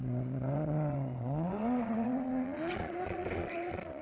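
Car engine accelerating: its pitch climbs about one and a half seconds in and then holds high, with a few sharp clicks near the end.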